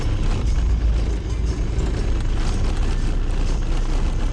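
Car driving on a cobblestone street, heard from inside the cabin: a loud, steady, low rumble of the tyres running over the cobbles.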